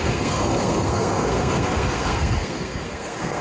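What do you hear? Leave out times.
Ocean surf: waves rushing in and washing back.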